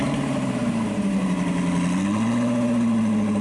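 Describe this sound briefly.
Lotus Esprit V8's twin-turbo V8 running at a fast idle.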